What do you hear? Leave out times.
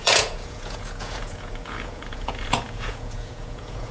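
A few faint knocks.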